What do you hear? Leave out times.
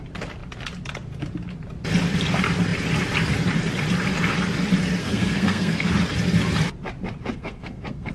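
Kitchen food-preparation sounds: clicks and rustles of packaging and dishes being handled, alternating with stretches of running or pouring water.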